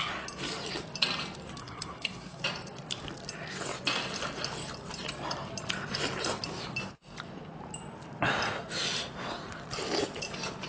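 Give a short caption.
Close eating sounds of mutton chaap being eaten by hand: wet chewing and lip smacking, with scattered small clicks and clinks against a steel bowl.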